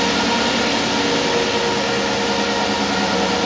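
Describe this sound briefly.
2008 Cadillac Escalade ESV stretch limousine's 6.2-litre V8 idling, a steady hum under a loud, even hiss.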